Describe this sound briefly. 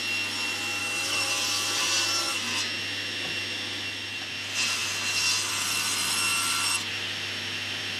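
Table saw running steadily with a high tone, making three cuts through a camphor laurel board as it is squared up.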